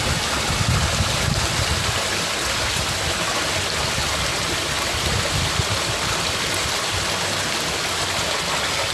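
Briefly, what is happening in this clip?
Wind buffeting the microphone in low, uneven rumbles over a steady rushing hiss.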